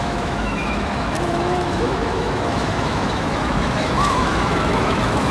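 Steady outdoor street ambience: a low, even hum of distant traffic.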